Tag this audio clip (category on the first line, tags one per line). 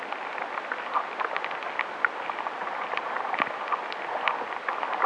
Soundscapes > Nature
hydrophone
submerged
underwater
bubbles
moss
bubbling
bog